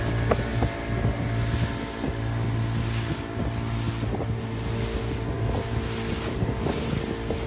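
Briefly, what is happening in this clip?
A small open boat's engine running steadily under way, with wind buffeting the microphone and the hiss of water along the hull.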